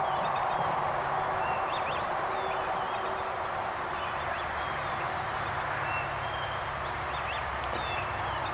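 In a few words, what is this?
lapwing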